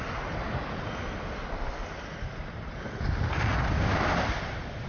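Small waves breaking and washing up on a sandy shore, with wind rumbling on the microphone. One wave breaks loudest about three and a half to four seconds in, then its wash fades.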